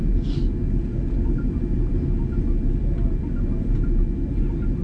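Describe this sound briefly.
Steady low cabin rumble of a Boeing 787-10 taxiing, heard from inside the cabin, with a faint steady hum over it and a few faint clicks.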